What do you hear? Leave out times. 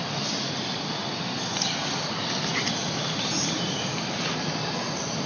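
Outdoor ambience: a steady low rumble with scattered small clicks and rustles and a few faint high chirps.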